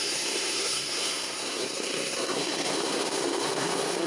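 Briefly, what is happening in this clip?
Steady outdoor background hiss with a few faint clicks and no clear animal calls.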